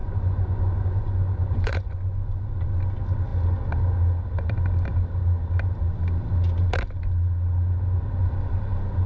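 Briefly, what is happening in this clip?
Porsche 997 driving, heard from inside the cabin: a loud, steady low drone of its flat-six engine and the road, with scattered sharp clicks.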